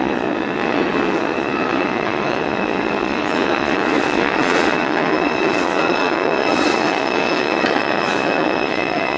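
An R142 subway train pulls into the station and slows: a dense rumble with a steady high whine. From about three and a half seconds in, a run of wheel clicks joins it, getting louder as the cars pass.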